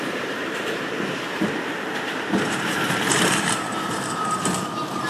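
R62A subway car running along elevated track, heard from inside the car: a steady rumble of wheels on rail with a couple of sharp clacks from rail joints. About halfway through, a thin high whine comes in and slowly drops a little in pitch.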